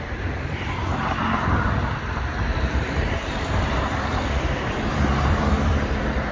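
A small car driving slowly past close by, its engine and tyre noise growing louder from about half a second in.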